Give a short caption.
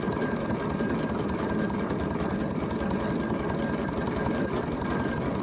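Steam traction engine running steadily, with constant mechanical clatter and a steady high whine.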